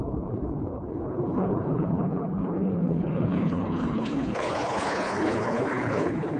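Jet noise from a low-flying F-15 Eagle fighter: a deep rumble that grows brighter as the jet approaches. About two-thirds in it turns suddenly into a harsh, full-range blast as the jet passes overhead, with a falling pitch.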